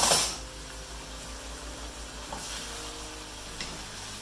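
Sliced bell peppers and onions sizzling steadily in a nonstick frying pan, with a short loud burst of stirring at the start and a few light knocks of the utensil against the pan later on.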